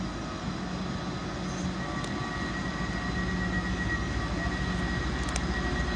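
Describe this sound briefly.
Class 755 train running at the platform.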